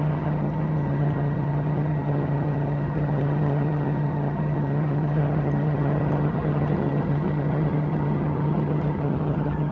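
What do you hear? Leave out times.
Royal Enfield Classic 350's single-cylinder engine running steadily under way, heard from the rider's seat over road and wind noise.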